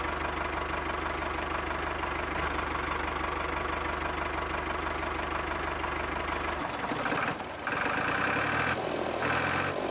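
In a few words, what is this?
diesel engine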